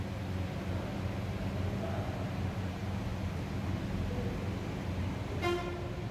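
Steady background noise with a low electrical-sounding hum, and one short pitched tone near the end.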